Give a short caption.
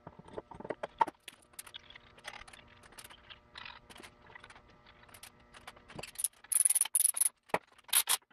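A metal exhaust manifold scraping and knocking against the boxer engine's cylinder heads as it is set in place.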